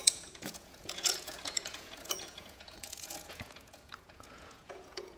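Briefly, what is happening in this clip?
Scattered metal clicks and clinks of a hand wrench and loose rocker-gear parts on an old tractor engine's cylinder head as the rocker-shaft nuts are worked by hand.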